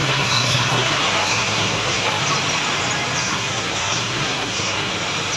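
Steady background noise with a constant low hum and a few faint, short high chirps.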